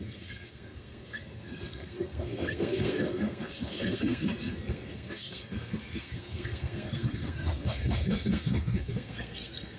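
Freight train of covered hopper cars rolling past close by: steel wheels rumbling and clacking over the rail joints in groups as each set of trucks goes by, with short high-pitched bursts of wheel noise about once a second.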